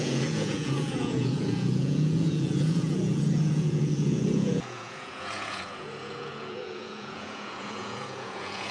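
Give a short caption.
Cummins diesel engines of mud-racing mega trucks revving hard under load, their pitch rising and falling.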